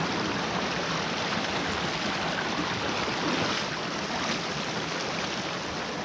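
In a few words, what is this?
stream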